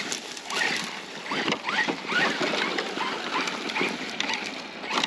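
Arrma Outcast 4S RC truck's brushless electric motor whining up in short throttle bursts, a string of quick rising whines, while tall dry weeds scrape and rustle against the body and tyres as it pushes through.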